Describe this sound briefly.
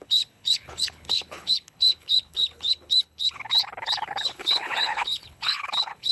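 Hatchlings peeping: short, high peeps repeated rapidly and evenly.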